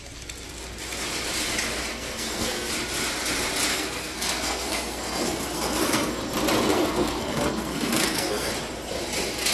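Steady rumbling, rattling noise of something rolling or moving, which swells in the middle and eases off near the end.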